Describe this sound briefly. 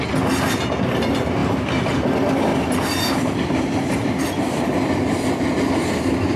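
O-gauge three-rail model train running on its track.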